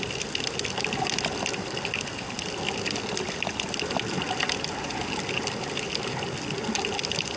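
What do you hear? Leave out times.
Underwater reef ambience: a steady wash of water noise with frequent sharp, irregular crackling clicks.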